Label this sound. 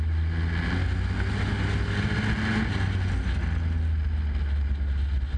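race truck engine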